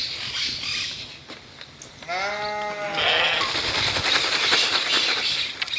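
A lamb bleats once, a short call about two seconds in, followed by a steady rushing hiss lasting a few seconds.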